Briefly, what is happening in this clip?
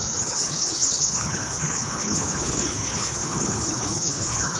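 Forest ambience: a steady, high-pitched insect chorus with short bird calls scattered through it.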